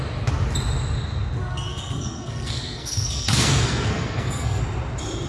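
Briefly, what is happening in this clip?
Volleyball being struck during play on an indoor court. Several sharp smacks of the ball echo through the hall.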